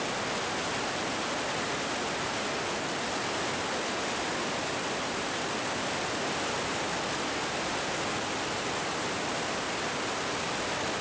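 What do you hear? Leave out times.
The Partnach river in flood after heavy rain, whitewater rushing through a narrow rock gorge: a loud, steady, unbroken rush of water.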